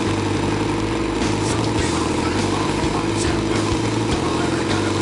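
Harley-Davidson V-twin motorcycle engine running at a steady idle, with a few faint clicks over it.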